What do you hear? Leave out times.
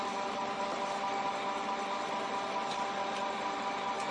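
Flat die animal feed pellet mill running steadily while pressing feed into pellets: a constant machine hum with several held tones over an even noise.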